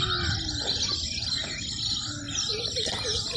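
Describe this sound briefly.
Birds chirping and calling outdoors, many overlapping calls.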